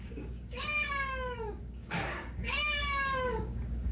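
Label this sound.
cat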